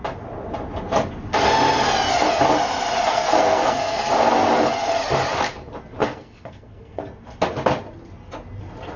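Cordless drill running for about four seconds, boring out a quarter-inch hole in steel angle iron to the larger size the threaded inserts need, its pitch dropping slightly as it cuts. Then come a few light metal knocks as the angle iron is handled and laid down.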